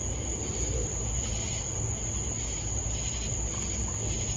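Crickets chirping: a steady high trill with fainter pulsing chirps, over a low steady rumble.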